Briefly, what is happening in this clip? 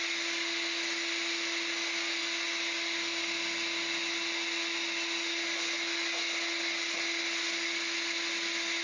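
AEG HX6-30STM cordless handheld vacuum cleaner running steadily, its motor giving a constant pitched hum over a rush of air as it sucks up loose dirt.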